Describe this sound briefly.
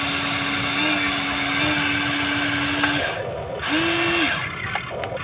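Remote-control toy excavator's small electric motor and gears whirring steadily as the arm lifts a bucket of sand.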